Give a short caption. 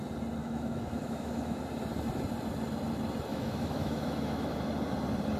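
A tracked farm tractor's diesel engine running under load in a muddy paddy, growing steadily louder as it comes closer.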